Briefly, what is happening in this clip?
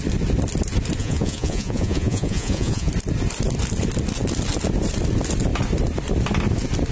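Steady low rumbling wind noise on the microphone, with short crinkles of a plastic packaging bag being handled and opened.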